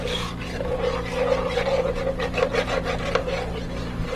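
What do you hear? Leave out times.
Metal spoon stirring and scraping across the bottom of a pot of stew base freshly deglazed with chicken stock, loosening the browned bits in quick rasping strokes, over a steady low hum.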